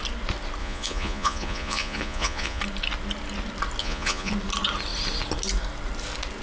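Strawberry muffin being chewed close to the microphone: a run of soft, irregular small clicks and smacks of the mouth.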